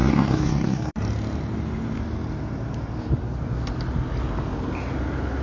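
A motor vehicle's engine runs steadily as it drives along a road, a low hum with wind and road noise over it. The sound cuts out for a moment about half a second in.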